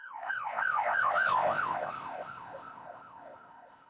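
Emergency vehicle siren in a fast yelp, its pitch sweeping up and down about three to four times a second over a low steady hum. It swells up over the first second and a half, then fades away.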